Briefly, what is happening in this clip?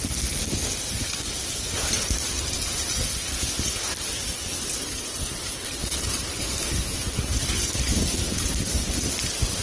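Steak and onion frying in a pan over a small wood-burning camp stove: a steady sizzle and hiss with fine crackles, over a low uneven rumble.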